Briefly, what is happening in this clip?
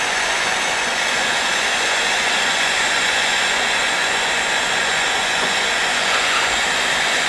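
Aldi Work Zone butane soldering iron running in torch mode, its blue flame held on a wire: a steady hiss of burning gas.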